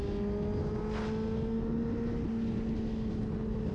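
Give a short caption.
Suzuki GSX-R1000 sportbike's inline-four engine pulling at highway speed.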